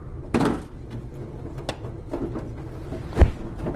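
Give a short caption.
Scattered clicks, knocks and rattles of hand tools and loose underbody parts being handled under a car.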